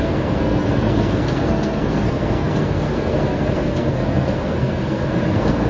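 Steady drone of a Fiat Ducato-based Bürstner motorhome's diesel engine and tyres, heard inside the cab while driving.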